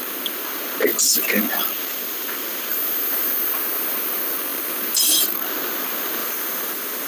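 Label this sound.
background noise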